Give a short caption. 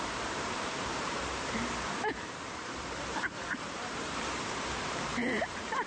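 Steady rush of a shallow stream running over rock rapids, with a few short voice calls over it.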